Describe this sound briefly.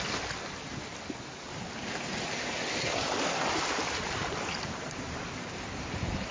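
Sea waves washing against a rocky shore.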